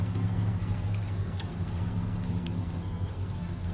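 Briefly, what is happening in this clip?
1996 Chevrolet Impala SS's 5.7-litre LT1 V8 idling: a steady low exhaust rumble that swells and eases a little, with a few faint clicks over it.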